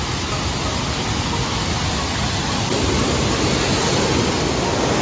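Steady rush of river and waterfall water, growing louder about halfway through.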